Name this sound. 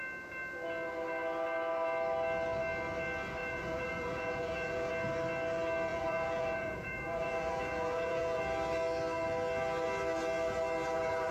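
train horn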